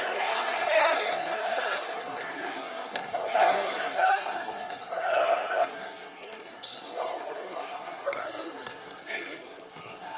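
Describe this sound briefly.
Basketball game in a reverberant gymnasium: players and spectators calling and shouting, with a basketball bouncing on the hardwood floor.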